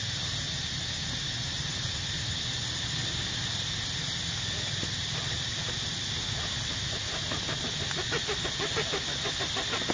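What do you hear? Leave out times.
Steady high-pitched insect chorus, the constant outdoor drone of cicadas or crickets.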